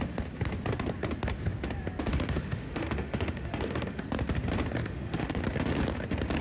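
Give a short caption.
Fireworks: a continuous barrage of aerial shell bursts, bang after bang with no gaps.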